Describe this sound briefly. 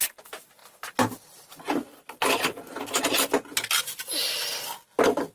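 Power drill-driver driving screws into a chipboard base plate: a run of short trigger bursts.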